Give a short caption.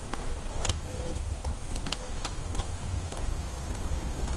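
Irregular, scattered clicks of a computer mouse and keyboard while working in software, over a low steady hum.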